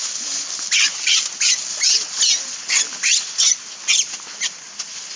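Baby macaque screaming in distress: about ten short, shrill cries in quick succession, starting about a second in and growing weaker toward the end.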